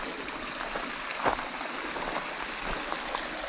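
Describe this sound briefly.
Water of a small waterfall running over rock as a steady rush.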